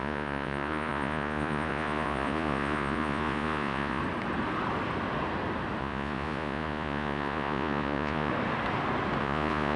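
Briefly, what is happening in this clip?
Road traffic with many people talking indistinctly in the background.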